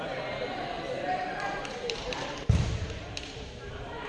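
Voices in a large, echoing gymnasium, and one loud thud about two-thirds of the way in, a rubber dodgeball hitting a hard surface, its boom ringing on briefly in the hall. A few light clicks come just before it.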